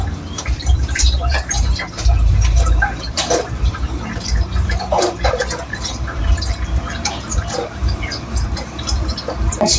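Water being poured into a cat's water bowl, with scattered small drips and clicks over a low, uneven rumble.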